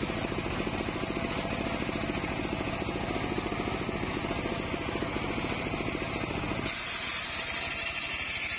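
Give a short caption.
Homemade circular saw bench ripping acacia planks lengthwise: the large blade runs steadily through the wood over the drone of its engine. The tone of the cutting changes abruptly several times.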